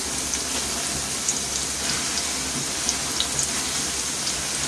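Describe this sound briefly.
Ridge gourd sabzi sizzling steadily in oil in a steel kadhai, with scattered small crackles. The water has cooked off and the oil is separating from the masala.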